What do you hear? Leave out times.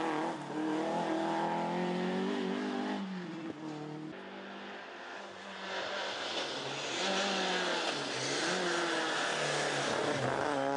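Rally car engines driven hard on a tarmac stage, climbing in pitch through each gear and dropping back at the shifts and corners, as several cars pass in turn.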